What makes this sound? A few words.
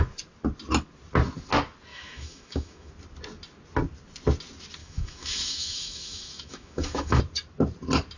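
handling noise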